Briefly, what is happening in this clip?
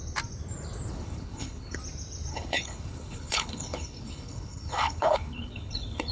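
Goats bleating.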